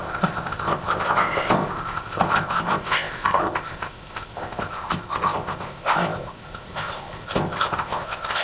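Thin sheet-metal ballast cover of a fluorescent ceiling fixture being squeezed and worked loose by hand, making irregular metallic scrapes, rattles and clunks.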